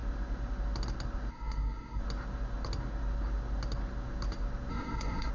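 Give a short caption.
Scattered, irregular clicks of a computer mouse and keyboard.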